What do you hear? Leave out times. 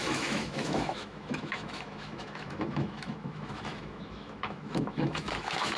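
Adhesive sound-deadening pads being fitted by hand inside a van's bare metal body: rustling, scraping and short knocks on the panels.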